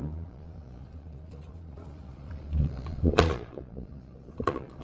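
Clunks and sharp metal clicks of a truck utility body's latch hardware being handled: a knock and click about three seconds in, then two quick clicks near the end as a hand works a recessed compartment latch. A faint low hum runs underneath.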